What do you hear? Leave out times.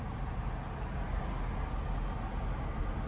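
Ford F-450 dually pickup being driven, heard from inside the cab.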